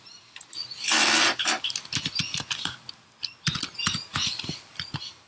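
Typing on a computer keyboard: a run of quick, irregular key clicks entering a file path, after a short rush of noise about half a second in.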